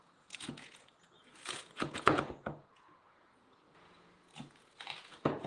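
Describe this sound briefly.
Large knife cutting through the crisp baked crust of a meat pide on a wooden cutting board: crackling crunches in three bouts.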